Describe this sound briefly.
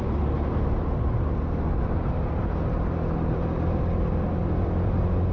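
A motor vehicle's engine running steadily with road noise, a constant low hum.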